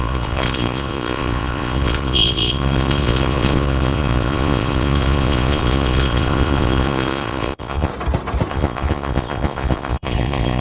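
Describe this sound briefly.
Motorcycle engine running while riding, with wind noise on a helmet-mounted phone's microphone.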